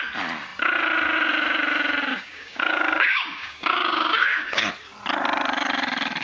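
A tiny 3-pound Maltipoo growling in long, steady stretches with a few short breaks between them: a warning growl as she guards her box of ammunition from a reaching hand.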